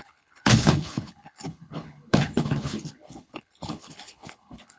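Handling noise close to the microphone: two loud thumps with rustling as things are moved about, followed near the end by several lighter knocks and clicks.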